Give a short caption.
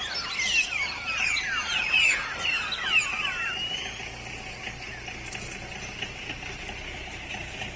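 A flock of small birds calling with many quick, falling chirps.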